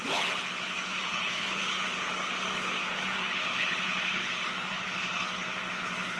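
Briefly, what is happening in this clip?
Boat engine running steadily.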